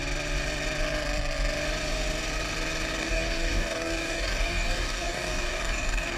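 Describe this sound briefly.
Yamaha Banshee's two-stroke twin engine running steadily at speed.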